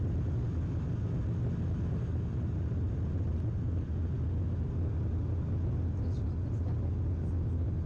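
Loud steady drone and rumble inside the cabin of a high-wing turboprop airliner, heard from a window seat on approach with the landing gear lowered.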